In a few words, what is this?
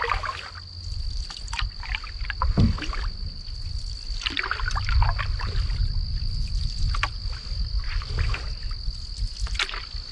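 canoe paddle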